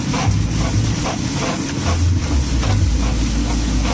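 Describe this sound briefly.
Hot oil sizzling and hissing in a large iron kadai as puris deep-fry, over a steady low rumble.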